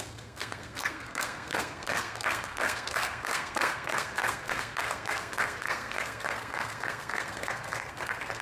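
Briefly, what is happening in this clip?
Audience clapping in unison to a fast, steady beat, ringing in a large hall.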